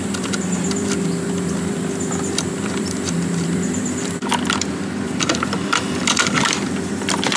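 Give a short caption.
Scattered clicks and clinks of plastic covers and a metal spanner as a car battery's fuse box cover is opened and a battery terminal is loosened, over a steady low hum.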